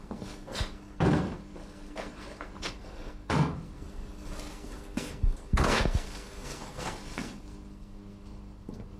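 A few separate knocks and thuds of things being handled and set down in a small kitchen, loudest about a second in and again around five and a half seconds in, with a faint steady hum between them.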